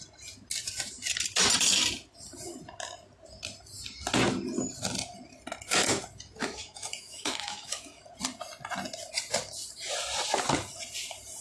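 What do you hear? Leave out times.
Hands opening a cardboard action-camera box: irregular bursts of scraping, rustling and tearing at the packaging, with a few sharp knocks and clicks against the table.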